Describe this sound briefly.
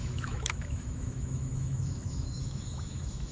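Summer creek-side ambience: a steady, high-pitched insect buzz over a low rumble, with a few sharp clicks scattered through it.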